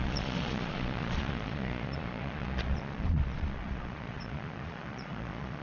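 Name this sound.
wind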